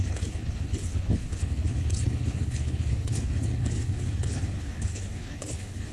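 Engine of a motorcycle tricycle running close by with a steady low rumble, fading from about four seconds in.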